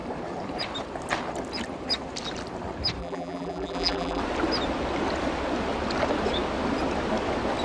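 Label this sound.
otter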